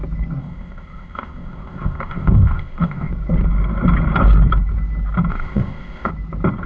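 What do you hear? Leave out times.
Off-road motorcycle engine running at low speed up a rough, rocky trail, its loudness swelling and easing as the throttle and terrain change, with wind rumble and jolts on the microphone.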